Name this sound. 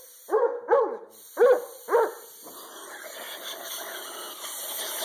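dog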